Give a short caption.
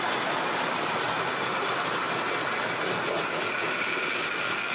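Tri-ang OO-gauge model trains running on the layout's track, a steady rolling rattle of small wheels on rail.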